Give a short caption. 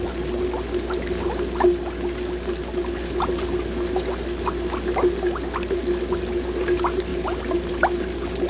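Aquarium air bubbles rising and breaking at the water surface: a continuous stream of small pops and gurgles over a steady low hum.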